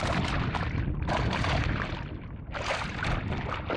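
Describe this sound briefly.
Wind rumbling on the microphone and water washing around a small boat's hull.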